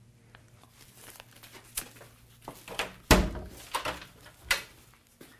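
Footsteps and scattered knocks and thuds as a person walks out through a door, with a heavier thud about halfway through and a brief, louder noise near the end.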